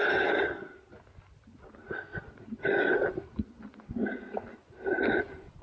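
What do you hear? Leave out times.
A hiker breathing hard while walking: about six short, breathy exhales close to the microphone, the first the loudest.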